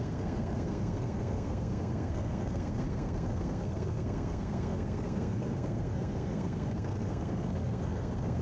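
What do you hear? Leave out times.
Steady road and engine noise inside a vehicle's cabin while driving at highway speed on a snow-covered road, a continuous low rumble.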